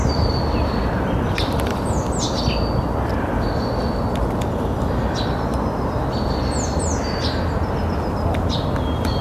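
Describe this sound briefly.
A small songbird singing.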